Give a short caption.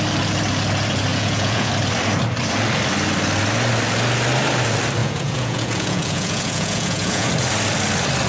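Monster truck engines running loud at high revs.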